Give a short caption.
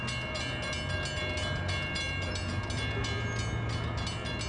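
Railroad grade crossing warning bell ringing continuously in rapid, evenly spaced strokes as a freight train approaches.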